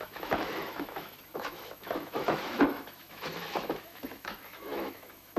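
A run of irregular wooden knocks, thumps and scuffling footsteps.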